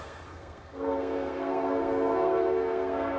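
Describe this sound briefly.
Amtrak P42DC diesel locomotive sounding its multi-note horn in the grade-crossing pattern (long, long, short, long) as it passes.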